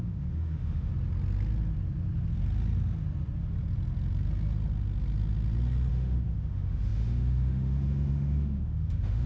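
Rock crawler buggy's engine running under load as it climbs over boulders, revved up and back down several times, with rises in pitch about five and a half, seven and a half and nine seconds in.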